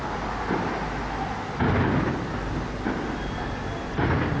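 Aerial firework shells bursting: two loud booms about two seconds apart, with fainter bangs between them and a short rumble after each.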